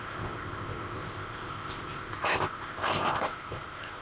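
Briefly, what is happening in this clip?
Scattered metallic clinks and knocks of a tool holder being handled and set on a metal lathe's tool post while the spindle is stopped. The clinks come in small clusters.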